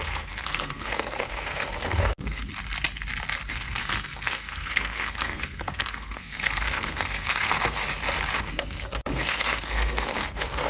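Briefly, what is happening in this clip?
Reformed gym chalk crushed and crumbled by hand over a dish of water.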